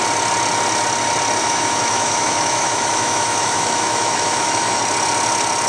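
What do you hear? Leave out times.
CNC milling machine spindle turning a 3/8-inch end mill, skimming about 15 thousandths of an inch off the top of a brittle plastic sheet: a steady whirring hiss under a steady whine.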